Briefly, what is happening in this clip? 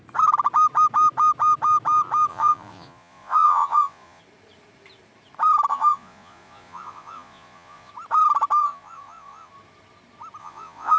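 Zebra dove (perkutut) cooing.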